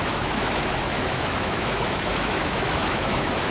Boat trip on the Seine, from the deck of the "Aurora".
Paris, France, 17 August 2014, 12:30